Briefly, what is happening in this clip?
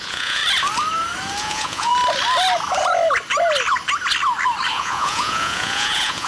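Bird-lure recording of spotted doves (tekukur) and green pigeons (punai) calling back and forth.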